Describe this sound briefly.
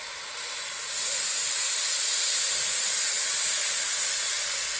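Steam locomotive hissing steam as it approaches.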